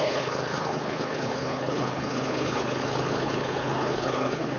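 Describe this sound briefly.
Hustler zero-turn riding mower's engine running at a steady pitch while the mower is driven off.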